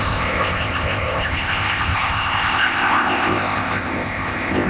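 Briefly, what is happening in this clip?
A Belgrano Sur line diesel train approaching and passing a level crossing.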